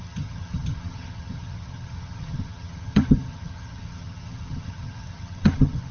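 A steady low hum with two quick double clicks, about three seconds in and again near the end, and a few faint ticks at the start.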